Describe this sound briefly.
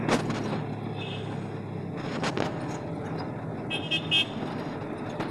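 Auto-rickshaw's small engine running with road and traffic noise coming through the open-sided cab, with a few sharp knocks from the ride.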